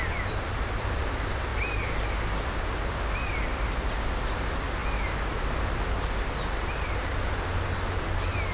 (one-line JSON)
{"title": "Kerkerbachtal, Hofen, Runkel, Deutschland - forest ambience, Kerkerbach river sound", "date": "2022-02-07 13:35:00", "description": "Kerkerbachtal between villages Hofen and Eschenau, late Winter, early spring birds, sound of the Kerkerbach creek\n(Sony PCM D50, Primo EM272)", "latitude": "50.43", "longitude": "8.17", "altitude": "181", "timezone": "Europe/Berlin"}